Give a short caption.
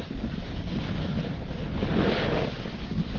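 Wind rushing over the microphone while a snowboard slides downhill.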